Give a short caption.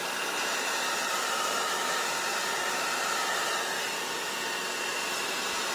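Handheld hair dryer running steadily, blowing wet acrylic pour paint outward from the centre of the canvas to open a bloom and its cells.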